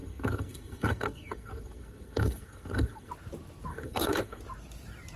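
Scattered clicks and handling noises from a homemade lung scraper and fingers working inside a plucked chicken's body cavity on a plastic cutting board, with one louder knock about three and a half seconds in.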